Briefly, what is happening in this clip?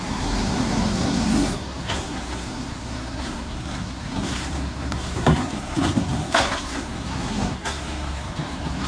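Mack MR garbage truck's diesel engine running and revving, with air brake hisses, a few short beeps and sharp clanks as it pulls up to curbside carts.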